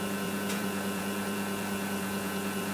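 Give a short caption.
Rocket Giotto Evoluzione V2 espresso machine's rotary pump humming steadily while it pushes water through the coffee puck during a double-shot extraction.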